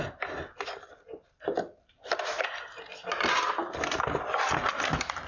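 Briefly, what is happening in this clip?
Plastic headlight housing and wiring-harness connectors being worked with a flathead screwdriver and by hand: scattered sharp clicks as the connector tabs are pried.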